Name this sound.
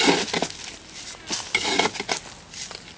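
broom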